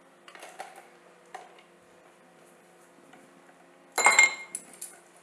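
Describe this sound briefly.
Ice cubes dropped into an empty glass tumbler.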